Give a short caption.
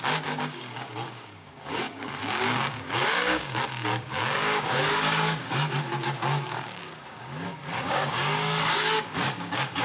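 Monster truck engines revving hard in repeated bursts, the pitch sweeping up and falling back again and again as the trucks accelerate and lift off the throttle.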